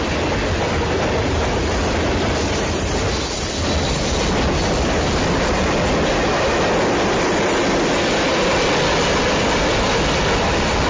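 Freight train cars, covered hoppers and boxcars, rolling past at close range: a loud, steady noise of steel wheels running on the rails.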